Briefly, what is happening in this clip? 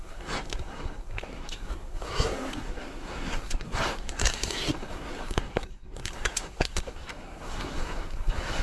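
Close-miked eating of garlic crayfish: shells cracked and pulled apart by hand, with biting and chewing, heard as a dense run of irregular crackles and crunches.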